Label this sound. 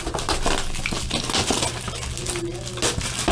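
shrink-wrap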